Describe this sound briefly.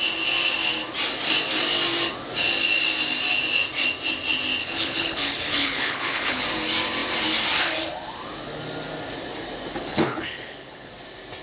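Powered soft wire wheel running while the corroded aluminium body of an outboard carburetor is held against it to scrub off corrosion.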